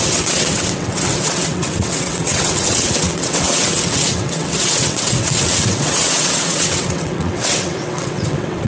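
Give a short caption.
Clear polythene packaging bag crinkling and rustling as it is cut open with scissors and a folded garment pulled out of it, with irregular sharp crackles.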